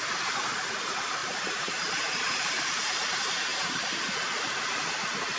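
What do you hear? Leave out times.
Class 66 diesel-electric locomotive passing close by.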